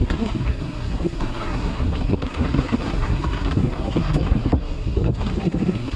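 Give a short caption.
Mountain bike rolling fast down a dirt trail: steady tyre and wind noise on the microphone, with frequent knocks and rattles as the bike goes over bumps.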